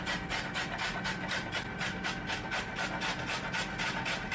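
A carrot being grated on a metal box grater: quick, even rasping strokes, about four to five a second.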